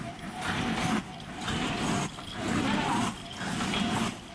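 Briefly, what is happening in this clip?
Open-cam paper cup making machines running at production speed.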